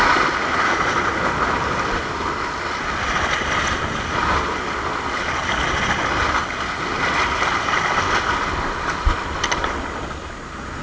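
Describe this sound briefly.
Water rushing and hissing past a windsurf longboard's hull as it sails, in a steady wash that swells and eases, over a low unsteady rumble.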